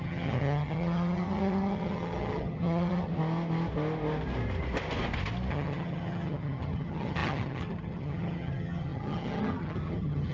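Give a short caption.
Demolition derby car's engine heard from inside its gutted cabin, revving up and dropping back again and again.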